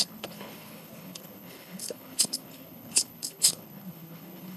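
A lighter clicked repeatedly, about eight sharp clicks at uneven intervals, some in quick pairs, while relighting a tobacco pipe that has gone out.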